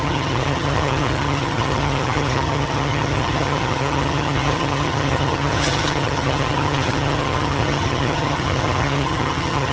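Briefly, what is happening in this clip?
Steady hum and low rumble of foundry machinery running, holding a constant tone throughout.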